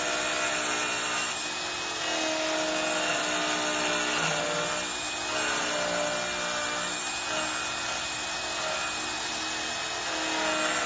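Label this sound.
router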